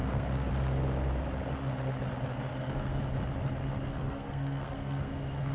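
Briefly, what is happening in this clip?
A 450-size quadcopter's four MultiStar 2212 920kv brushless motors spinning 10x4.5 propellers in flight.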